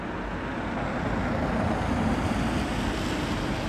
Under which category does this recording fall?
Soundscapes > Urban